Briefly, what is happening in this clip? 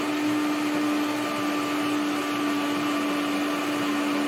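High-speed blender motor running steadily on a thick tofu mixture, its tamper pushed down through the lid to keep the mix moving.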